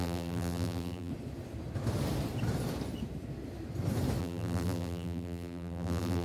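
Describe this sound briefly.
Freight train of autorack cars rolling past close by: a steady rumble of steel wheels on rail.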